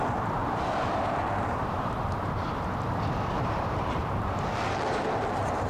equipment used: Korg Mr 1000
This was taken on some abandon train tracks between to murals of graffitti, i walk towards some water falling from the Turcot Int. at the end